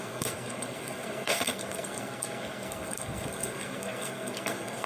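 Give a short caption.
A kitchen knife working through a raw whole chicken, with a handful of short sharp clicks and taps of the blade against bone and the cutting board.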